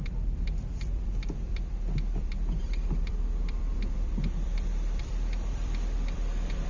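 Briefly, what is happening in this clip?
Car driving, with steady engine and tyre-on-road rumble heard from inside the cabin.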